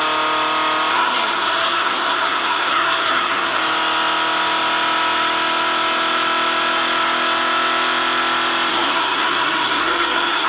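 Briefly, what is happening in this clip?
Volkswagen race car's engine pulling hard at high revs, its pitch climbing slowly.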